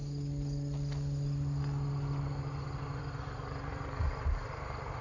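Steady high-pitched chorus of crickets trilling in the grass, under a steady low hum that stops about four seconds in. Two soft low thumps follow.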